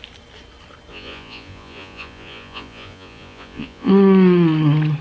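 A bite into a toasted grilled cheese sandwich, then soft chewing with faint crunchy clicks. About four seconds in comes a loud, long "mmm" of enjoyment that falls slightly in pitch.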